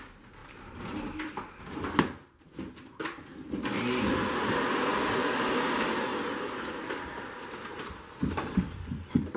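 Upright vacuum cleaner running, coming on about three and a half seconds in and dying away a few seconds later. Sharp knocks and thumps come before it and a cluster of thumps after it.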